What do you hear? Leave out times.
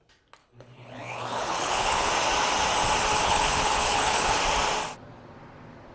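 Bosch plunge router spinning up and routing a bench dog hole through a template jig into a solid-core door: a steady motor whine over the rush of the vacuum drawing dust from the router.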